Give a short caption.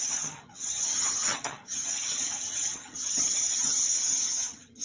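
Small VEX IQ competition robot's electric motors and wheels whirring in many short stop-start bursts as it is driven and lifts game pieces, with a steady low hum underneath.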